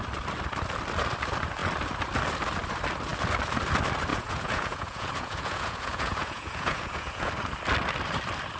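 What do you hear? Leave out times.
Wind rushing past and buffeting the microphone held out of the open window of a moving train, over the train's running noise.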